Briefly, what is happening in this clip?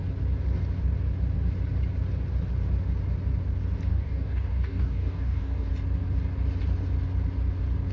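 A ship's engine running steadily with a low, even hum.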